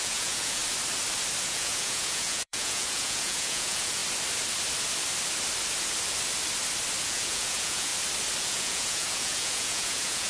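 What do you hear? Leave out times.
Television static.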